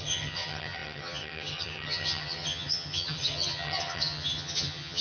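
A basketball being dribbled on a hardwood court in a large arena, with a low thud roughly every half second, short high squeaks from sneakers, and a faint crowd murmur behind.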